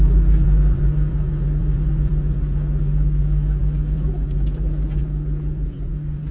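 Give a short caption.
Diesel engine of a large work lorry running steadily at idle, a low rumble.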